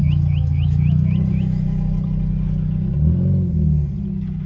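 An engine running steadily, with a brief rise and fall in pitch about three seconds in. A bird calls a quick run of about six rising chirps near the start.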